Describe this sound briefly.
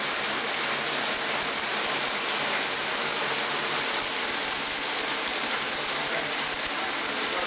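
Shower running, a steady spray of water splashing in the stall.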